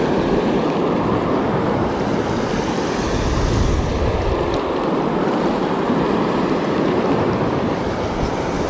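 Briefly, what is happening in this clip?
Fast-flowing river rushing through rapids, a steady rush of water, with wind buffeting the microphone at times.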